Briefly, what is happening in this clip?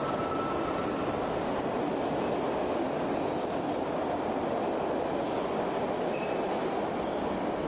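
SEPTA Market–Frankford Line subway train running past an underground platform: the rumble of wheels and cars.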